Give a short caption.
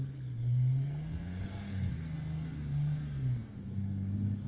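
Jeep Wrangler TJ engine revving up and down over and over as the Jeep spins donuts with its wheels slipping in snow.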